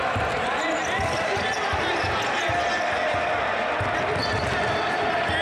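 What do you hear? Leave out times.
Indoor basketball game: a ball bouncing on a hardwood court and players' voices.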